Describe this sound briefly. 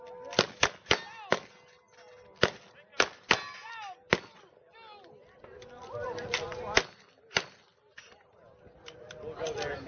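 Cowboy action shooting shoot-off: guns fired in quick strings at steel targets, each hit answered by a bright ringing clang of the steel plate. There are two dense runs of rapid shots.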